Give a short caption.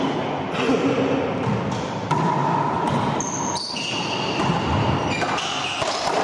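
Racquetball play on an enclosed hardwood court: repeated sharp smacks of the ball off racquets and walls, echoing in the court, with athletic shoes squeaking on the wooden floor.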